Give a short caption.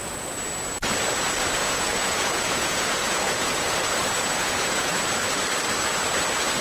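Steady rush of flowing creek water, an even noise with no distinct events, picked up by a trail camera's microphone.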